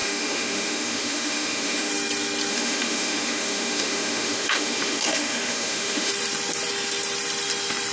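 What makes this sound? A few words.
coffee capsules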